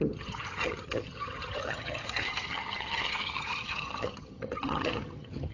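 Water pouring from a plastic pitcher into a cup, with the pitch of the filling rising slightly as the cup fills. It stops suddenly near the end.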